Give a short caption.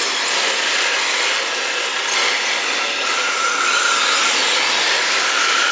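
Several RC drift cars sliding on a smooth hall floor: a steady hiss of hard drift tyres scrubbing across the surface, with the faint whine of their motors rising and falling.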